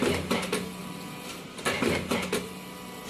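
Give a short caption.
CNC hydraulic plate punching machine punching holes in a steel plate.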